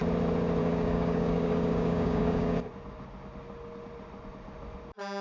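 A loud, steady engine-like drone with a hum under a wide hiss, which drops sharply about three seconds in to a quieter hiss, then a short horn beep near the end.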